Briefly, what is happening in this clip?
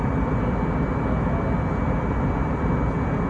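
Steady airliner cabin noise on descent: the even rumble of engines and airflow, with a thin constant high whine over it.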